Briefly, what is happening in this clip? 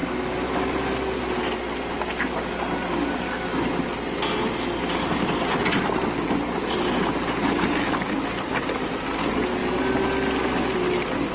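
Case 1650M WT crawler dozer working under load: its diesel engine runs with a steady, slightly wavering hum while the steel tracks clank and rocks knock and grind against the blade as it pushes broken rock.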